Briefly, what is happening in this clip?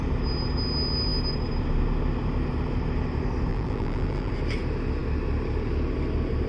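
Articulated New Flyer Xcelsior XD60 bus creeping slowly through an intersection.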